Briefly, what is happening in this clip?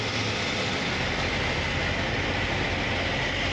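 Heavy diesel machinery running steadily: crawler bulldozer and loaded logging truck engines.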